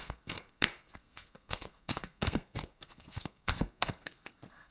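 A deck of tarot cards shuffled by hand: a quick, irregular run of card flicks and slaps.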